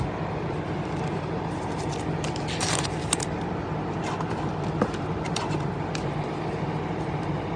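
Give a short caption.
Topps Chrome baseball cards being shuffled and sorted by hand, with irregular sharp clicks and light scraping as the stiff cards slide and tap against each other, over a steady low hum.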